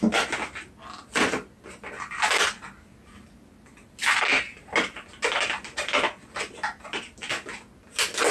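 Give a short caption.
Latex twisting balloons rubbing and squeaking in the hands as they are twisted and worked, in quick, irregular bursts.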